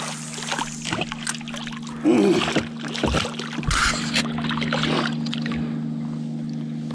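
Small channel catfish splashing and thrashing at the surface as it is reeled to the boat and swung out of the water. There are several loud splashes and knocks between about two and four seconds in, over a steady low hum.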